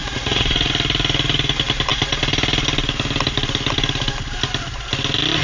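Dirt bike built on a Yamaha Jupiter four-stroke single-cylinder engine, running at low speed with an even beat of exhaust pulses. Its pitch briefly rises near the end.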